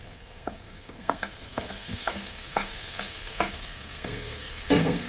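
Wooden spatula knocking and scraping against a metal kadhai as chopped tomatoes are stirred into frying onions and spices, a dozen or so sharp clicks. Hot oil sizzles under it, growing louder about two seconds in as the tomatoes start to fry.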